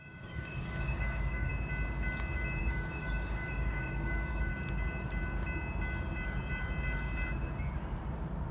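Norfolk Southern diesel locomotives working hard to haul a heavy oil train up a steep grade, heard as a steady low rumble, with a multi-chime air horn chord held for about seven seconds and stopping near the end.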